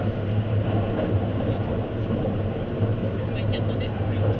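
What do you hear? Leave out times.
Running noise of a JR East E257-series limited express electric train at speed, heard from inside the passenger car: a steady rumble of wheels on rail under a constant low hum.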